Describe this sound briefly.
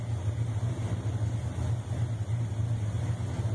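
Valiant Charger's 371-cubic-inch small-block Mopar V8, fitted with a 280-duration cam, idling steadily during a vacuum test.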